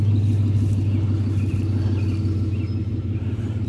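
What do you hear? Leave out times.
Pickup truck's V6 engine running at a steady low pitch while it pulls on a tow strap to drag a car out of the brush.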